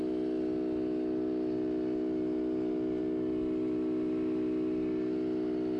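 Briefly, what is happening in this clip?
Small 50cc youth quad (ATV) engine running under steady throttle, its drone holding one nearly unchanging pitch throughout, heard close up from on board.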